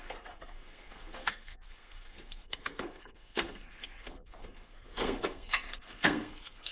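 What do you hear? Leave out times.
Irregular clicks, knocks and rubbing of gloved hands and pliers working hose clamps and plastic hoses off a tankless water heater's condensate neutralizer.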